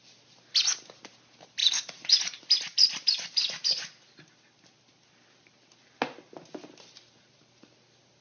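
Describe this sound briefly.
Dog squeak toy squeezed by a puppy's bite.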